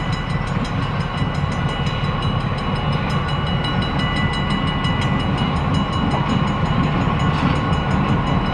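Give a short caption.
EMD GP7 diesel locomotive with a 16-cylinder two-stroke engine, running as it approaches and passes at close range.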